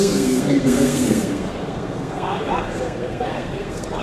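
A man's voice during the first second and a half, then faint distant voices over the murmur of a large hall.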